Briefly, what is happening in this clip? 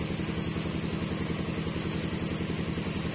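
Engine-driven rice threshing machine running steadily, its engine giving a fast, even beat at a constant level.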